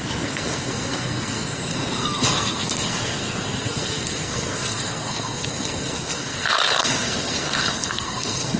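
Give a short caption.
Long-tailed macaques squabbling: a short harsh call.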